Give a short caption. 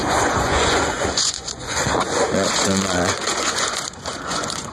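Plastic parts bags crinkling and rustling as they are handled in a cardboard box, in irregular bursts of crackle.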